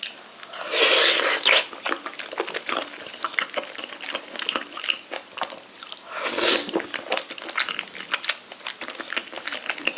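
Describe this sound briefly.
Close-miked eating sounds of a noodle and rice-cake dish: wet chewing with many small mouth clicks.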